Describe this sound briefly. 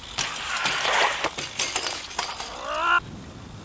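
BMX bikes ridden on concrete: steady rolling noise broken by repeated sharp metallic clanks and knocks as bikes land and hit the ground.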